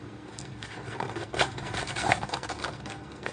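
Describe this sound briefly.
Irregular clicks, taps and scrapes of fingers handling a small plastic Bluetooth headset, over a steady low hum.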